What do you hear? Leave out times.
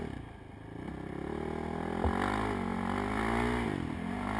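ATV engine revving up and down again and again as the throttle is worked on a trail ride, with the machine clattering and rattling over the rough ground.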